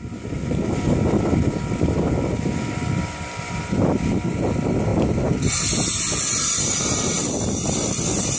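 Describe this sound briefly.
Harbor Freight electric tile saw running with a steady high motor whine.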